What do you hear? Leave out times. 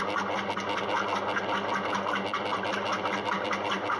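Maytag commercial top-load washing machine running a wash cycle: a steady mechanical drone with a fast, even rattle.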